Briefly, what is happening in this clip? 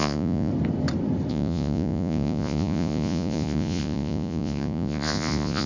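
Steady low room hum with a few short clicks and rustles from handling pipe insulation and its paper-like white jacketing.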